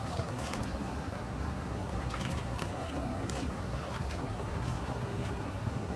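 Small sea waves lapping and splashing softly, over a steady low rumble, with scattered faint ticks of water.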